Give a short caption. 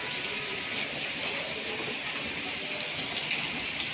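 Water spray hissing against a car's underside as the oil-leak area is washed down, with a few sharp clicks.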